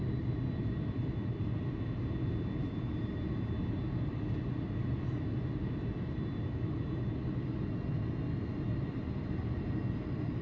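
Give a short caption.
Boeing 747-400 airliner heard from inside the cabin: a steady engine and airflow rumble with a thin high whine held on top, unchanging throughout.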